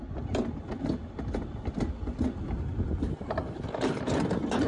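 Summer toboggan sled running fast down a metal trough: a steady rumble of the sled on the track with many sharp knocks and rattles, which come louder and thicker about four seconds in.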